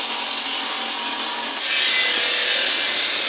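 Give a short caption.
Electric stone-cutting circular saw cutting marble.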